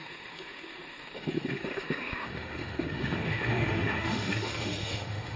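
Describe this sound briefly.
Underwater sound through a camera housing.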